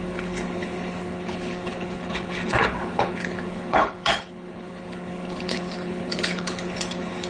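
Eggs being tapped against the rim of a small ceramic bowl and cracked open: a few sharp knocks around the middle, the two loudest close together. A steady low hum runs underneath.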